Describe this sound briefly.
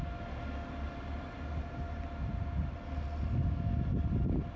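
Red DB Class 146 electric locomotive hauling a regional train as it pulls away along the platform. A steady whine from its electric drive sits over the low rumble of the train, with a few louder low surges of rumble.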